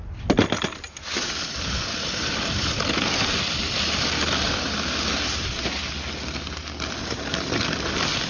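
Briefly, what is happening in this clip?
Snowcaster wheeled snow pusher's plastic blade scraping snow across a concrete driveway in long pushes, with short pauses between them. A few sharp knocks stand out.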